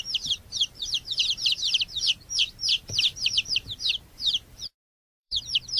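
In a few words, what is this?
chicks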